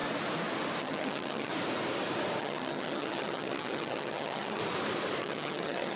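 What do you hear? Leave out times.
Steady rushing of a mountain creek's water cascading over rocks into pools, close by.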